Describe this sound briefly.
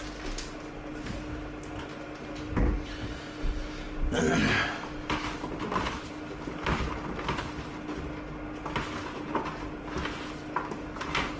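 Chopped vegetables being tossed and mixed by hand on a metal oven tray: irregular light clicks and knocks of the pieces against the tray.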